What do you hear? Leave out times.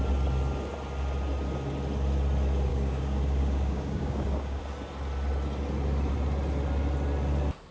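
Calves mooing a few times over the steady hum of a ride-on calf milk cart's motor. The motor keeps running as the cart drives on.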